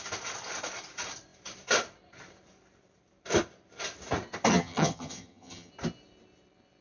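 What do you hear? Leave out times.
Kitchen handling noises.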